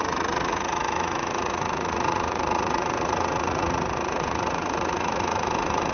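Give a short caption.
Ford car's engine idling steadily.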